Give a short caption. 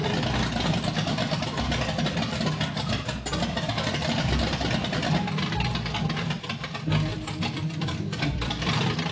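Blueprint Engines 540 cubic-inch big-block Chevy V8 in a 1969 C10 pickup, running on open headers with no exhaust system fitted: a steady, uneven low rumble.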